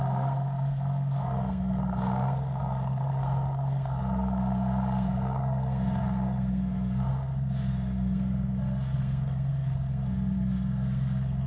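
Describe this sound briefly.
Sea-Doo personal watercraft engine running steadily on the water, its note shifting now and then between a higher and a lower pitch as the throttle changes, with wind and water noise.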